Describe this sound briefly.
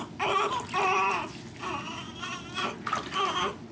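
Newborn baby crying while being washed.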